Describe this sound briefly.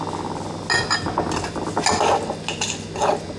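Metal spoon stirring and scraping damp breadcrumbs in a ceramic bowl, with repeated clinks against the bowl.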